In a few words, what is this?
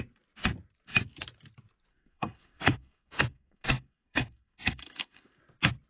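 hammer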